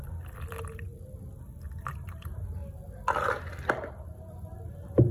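Ice water poured from a jug into a glass mixing bowl of flour and meat batter, splashing into the dough, with a sharp knock a little after four and a half seconds in.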